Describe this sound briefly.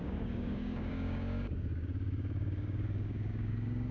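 A Honda Africa Twin's parallel-twin motorcycle engine running loud under acceleration, its pitch climbing steadily.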